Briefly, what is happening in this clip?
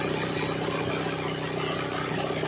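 Electric sewing machine stitching steadily during hand-guided embroidery.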